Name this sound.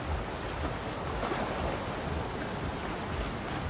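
sea waves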